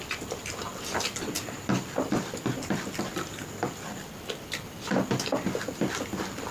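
Eating rice and boiled egg by hand from metal plates: irregular soft clicks and smacks of fingers, food and mouths, loudest a little after four and a half seconds in.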